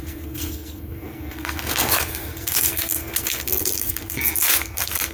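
A Panini Prizm trading-card pack wrapper crinkling and tearing as it is opened by hand: a run of sharp crackles that starts about one and a half seconds in.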